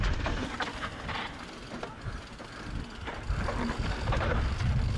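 Mountain bike descending a dry, rocky dirt trail: tyres rolling over dirt and rock, with knocks and rattles from the bike over bumps. Under them is a low rumble that eases off in the middle and builds again near the end.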